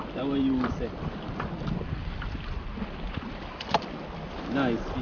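Wind on the microphone over sea water washing against a rocky shore, a steady rushing, with one sharp knock a little past three and a half seconds in.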